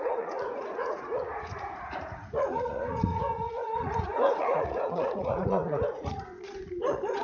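Many dogs barking and yelping at once, with long drawn-out cries among them.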